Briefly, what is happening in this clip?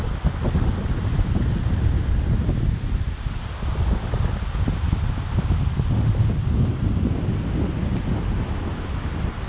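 Shallow surf washing over flat sand, with wind buffeting the microphone in a heavy low rumble.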